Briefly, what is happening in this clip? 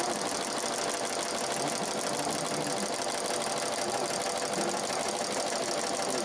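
Vintage toy electromagnetic solenoid motor running steadily on 3 volts, its solenoid driving a brass flywheel with a rapid, even ticking.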